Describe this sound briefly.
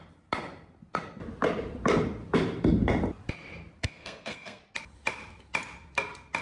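Steel chisel driven by hammer blows, chopping chunks out of a block of Fokienia wood.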